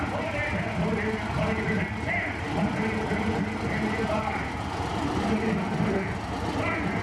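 Engine of a vintage streamlined orchard tractor running as it drives slowly forward, under continuous auctioneer chanting over loudspeakers.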